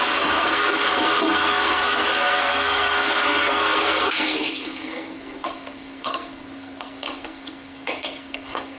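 Battery-powered electric transfer pump humming steadily as cider runs through the tube into a plastic funnel, then switched off with a click about four seconds in. After that come scattered drips and small knocks as the funnel and tube are moved on to the next bottle.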